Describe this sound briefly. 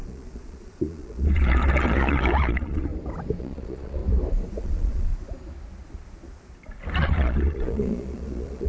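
Scuba regulator breathing heard underwater.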